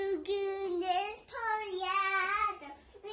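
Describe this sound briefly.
A toddler girl singing unaccompanied in a high voice, in four short phrases separated by brief pauses.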